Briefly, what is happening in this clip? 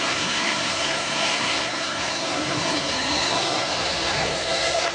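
Radio-controlled scale AS-350 Esquilo helicopter in flight, its engine and rotor running steadily with a high-pitched whine.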